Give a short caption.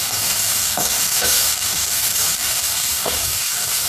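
Sliced onions sizzling as they fry in hot oil in a metal pot, stirred with a wooden spatula that scrapes and knocks against the pot a few times.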